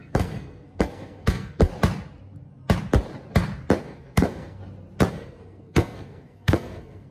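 Fireworks going off in a quick, uneven run of about fifteen sharp bangs, roughly two a second, each followed by a short fading tail.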